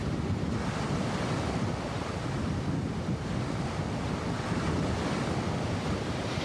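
Rough sea surf surging and breaking over rocks as a steady roar, with wind on the microphone.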